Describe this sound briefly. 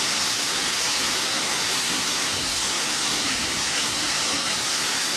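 Minoh Falls pouring down a rock face: a loud, steady rush of falling water that does not change in level.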